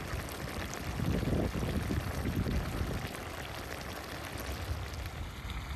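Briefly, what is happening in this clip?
Lamb and dried-fruit stew simmering in a wide pan over an open fire, a steady bubbling.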